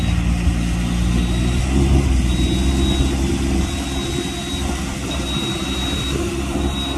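Rice transplanter's engine running steadily as the machine plants seedlings through a flooded paddy, its note shifting slightly about one and a half seconds in.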